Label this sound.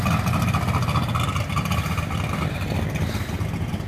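car exhaust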